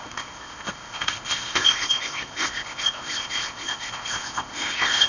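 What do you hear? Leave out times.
Broad nib of a Montblanc Meisterstück 144 fountain pen scratching softly across paper while writing, in a series of short strokes, a few of them a little louder.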